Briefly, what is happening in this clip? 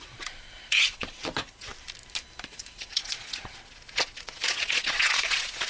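Plastic wrap being torn and crinkled by hand as a small trading-card box is unwrapped and opened, in irregular short bursts with small clicks and taps from handling the box.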